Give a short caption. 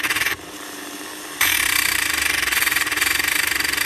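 Rotary engraving tool running at low speed with a small grinding stone rubbing along the edge of a planer blade: a steady scraping hiss over a constant motor hum.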